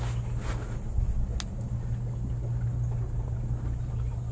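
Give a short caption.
Footsteps and scattered light knocks and clatter of someone moving about on a utility vehicle's cargo bed and handling a plastic water tote, mostly in the first three quarters, over a steady low hum.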